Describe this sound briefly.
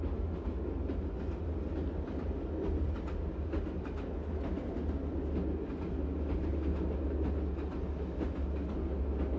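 Diesel railcar running on the track as it arrives, a steady low rumble from its engine and wheels with repeated light clicks over the rails.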